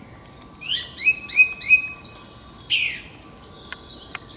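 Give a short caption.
Wild songbirds singing in woodland.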